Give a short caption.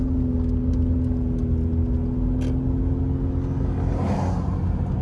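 Car engine heard from inside the cabin, pulling away from a stop and accelerating.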